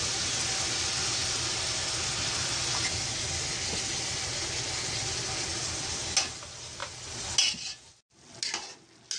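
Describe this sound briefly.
Ground beef frying in butter in a large aluminium pot: a steady sizzling hiss.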